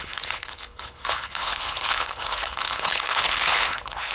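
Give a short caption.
Clear plastic packaging crinkling as a cellophane bag is pulled off a bundle of small plastic packets of diamond-painting drills and the packets are handled.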